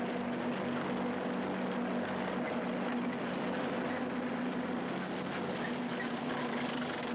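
Tanks on the move: a steady engine drone with a constant hum over a dense, noisy rumble of running gear.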